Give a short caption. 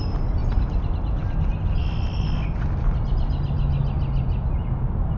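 Steady low rumble of wind and road noise on a moving motorbike, with bird chirps and trills coming and going above it.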